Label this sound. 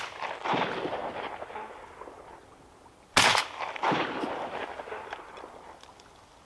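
shotgun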